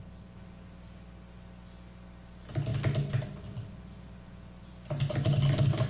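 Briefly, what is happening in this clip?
Computer keyboard typing in bursts.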